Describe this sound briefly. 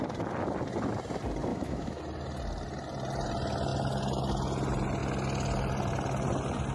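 A motor runs steadily with a constant low drone.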